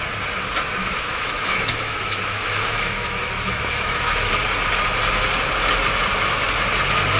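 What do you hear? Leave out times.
A 75-horsepower ISEKI tractor being driven, heard from inside its cab: a steady engine and drivetrain whine with light rattling of the cab.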